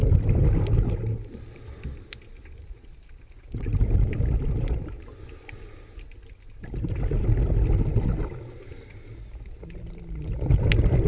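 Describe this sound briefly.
Scuba diver breathing through a regulator underwater.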